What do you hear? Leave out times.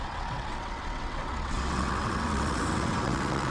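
Case crawler bulldozer's diesel engine running steadily while the machine clears brush and small trees.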